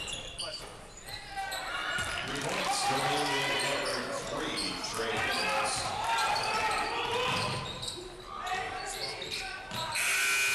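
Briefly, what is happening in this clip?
Basketball game noise in a large echoing gym: a ball bouncing, shoes squeaking and players and spectators calling out.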